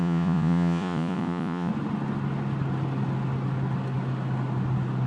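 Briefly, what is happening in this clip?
Car engine and tyre noise heard from inside the cabin while driving, a steady low engine hum whose pitch shifts up and down a few times with the throttle.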